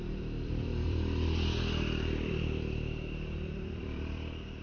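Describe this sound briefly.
Wind rushing over the microphone and road noise from a bicycle ride on asphalt, with motor vehicles going past.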